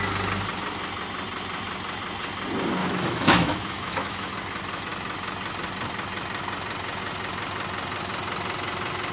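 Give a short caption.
Hino Dutro's 4.0-litre N04C turbo-diesel idling with a steady diesel clatter.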